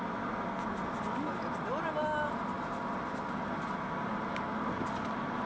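Steady road and engine noise of a car driving at speed, heard inside the cabin, with a brief faint voice about one and a half seconds in.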